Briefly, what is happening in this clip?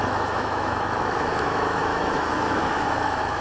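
A 2018 Yamaha Kodiak 450 ATV's single-cylinder engine running as the quad is ridden along a gravel track.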